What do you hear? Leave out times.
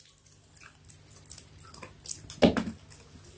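Shiba Inu gnawing a stick-shaped dog chew: a few faint, scattered crunches and clicks.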